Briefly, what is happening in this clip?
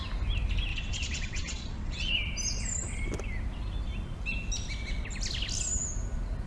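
Several birds singing and calling, overlapping chirps and warbles throughout, over a steady low hum.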